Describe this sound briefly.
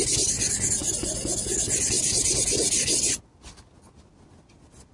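Steel deba knife blade rubbed back and forth on a Shapton Glass 320-grit whetstone, a continuous gritty scraping.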